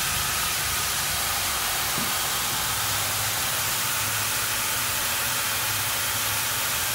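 Steady, even hiss of moving air from a paint spray booth's ventilation, with a faint low hum beneath it.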